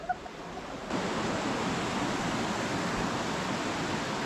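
Waterfall rushing: a steady wash of falling water that grows louder about a second in.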